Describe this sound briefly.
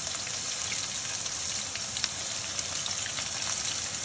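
Shrimp searing in hot olive oil in a sauté pan.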